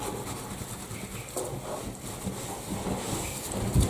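A towel rubbing and scrubbing over a wet cat's fur in a run of short, repeated strokes, with a soft knock near the end.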